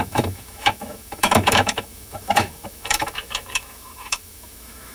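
Phillips screwdriver turning out a screw from a Samsung ice maker's plastic housing: a run of irregular clicks and ticks, the loudest about two and a half seconds in, stopping about four and a half seconds in.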